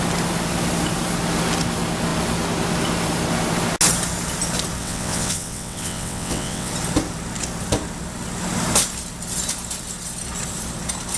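Fire engine running steadily with a low hum, under the hiss of water from hose streams. A sharp click about a third of the way in, after which the noise is lighter, with scattered knocks and clatter.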